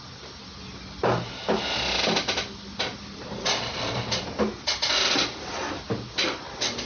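Handling noise: a sharp knock about half a second in, then a run of clicks, knocks and rustles.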